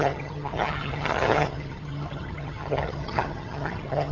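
Water lapping and splashing in irregular washes, the largest about one and a half seconds in, over a steady low rumble.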